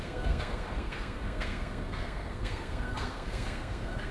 Xindian District Office Station, New Taipei City - Walking into the MRT station
Walking into the MRT station
New Taipei City, Taiwan, 25 July, 18:33